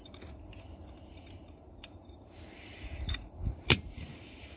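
Small plastic clicks and handling noise as a replacement LED circuit board is slid into a BMW F30 footwell light's plastic housing, with two sharper clicks near the end.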